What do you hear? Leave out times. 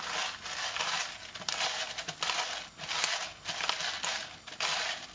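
Water poured into a stainless steel pot of beef short ribs and vegetables.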